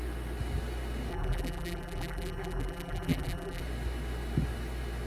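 Steady low rumbling hum of room noise, with a few soft knocks, the clearest about three and four and a half seconds in.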